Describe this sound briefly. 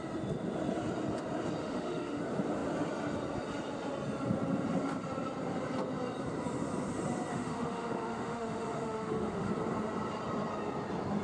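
Passenger train horn sounding two long blasts.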